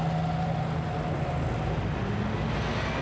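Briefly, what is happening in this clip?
A procession of cars driving slowly past one after another, engines running with a steady low hum.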